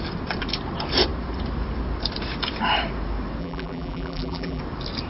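Eating omurice with a plastic spoon from a takeout container: faint chewing and a few short clicks of the spoon against the container, over a steady low hum.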